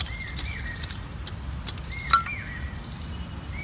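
A small hand hoe chopping and scraping into soft garden soil, a few faint knocks and scrapes. A bird's short gliding chirp repeats several times over a low steady rumble.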